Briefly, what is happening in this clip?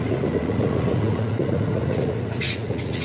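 Amtrak passenger train passing close by, led by a Siemens Charger diesel-electric locomotive: a steady engine drone.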